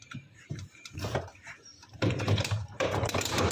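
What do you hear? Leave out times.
Handling noise from fitting a refrigerator evaporator plate and unplugging plastic wire connectors: irregular clicks, knocks and scrapes, with a few louder bouts of rustling and scraping.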